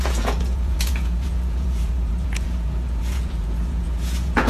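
Steady low hum of room tone with a few soft rustles and knocks from a clear vinyl tote bag being set down and handled. The loudest knock comes near the end.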